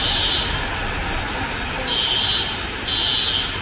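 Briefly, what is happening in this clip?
Fire alarm sounder giving the temporal-three evacuation signal.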